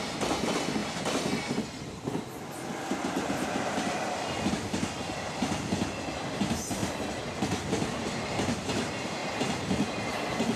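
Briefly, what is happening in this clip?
A fast freight train's container wagons rushing past, the wheels beating a rapid, steady clickety-clack over the rail joints with a heavy rumble beneath.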